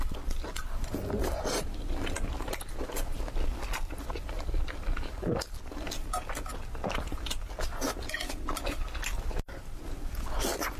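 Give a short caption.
Close-miked eating of braised pork: wet chewing, biting and mouth smacks, with irregular short clicks throughout.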